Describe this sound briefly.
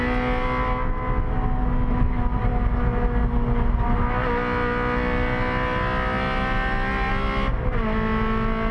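A Honda race car's four-cylinder engine under hard driving, heard from inside the stripped cabin.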